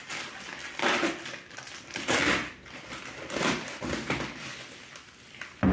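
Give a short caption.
A plastic courier mailer bag being slit open with a blade and torn apart, the plastic crinkling and rustling with irregular scrapes and sharp crackles as a cardboard box is pulled out of it.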